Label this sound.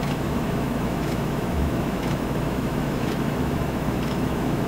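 footsteps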